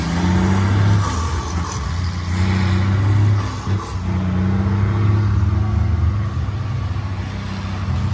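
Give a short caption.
Heavy truck diesel engines running, with a truck horn sounding.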